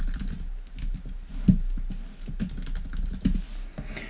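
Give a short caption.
Computer keyboard being typed on: a quick, irregular run of keystroke clicks as text is entered.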